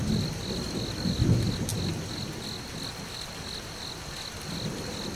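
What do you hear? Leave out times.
Thunder rumbling over steady rain.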